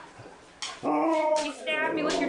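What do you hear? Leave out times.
Siberian husky 'talking'.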